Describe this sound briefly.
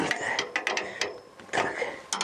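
Nuts being tightened with a wrench on a steel wheelbarrow's frame bolts.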